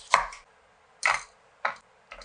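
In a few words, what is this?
food chopper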